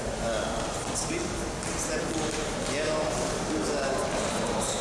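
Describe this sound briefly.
A man's voice talking in a large, echoing hall, with a few short, sharp knocks.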